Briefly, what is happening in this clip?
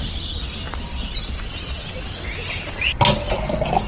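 Tap water running into a stainless-steel sink, splashing over a hand being rinsed.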